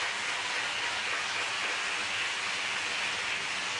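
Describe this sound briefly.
Audience applauding: dense, steady clapping from a theatre crowd at the close of a recited poem.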